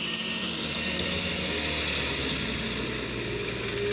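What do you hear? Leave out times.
Diesel engine of a Tata tipper truck running steadily while its raised dump body tips out a load of fly ash, with a single sharp knock late on.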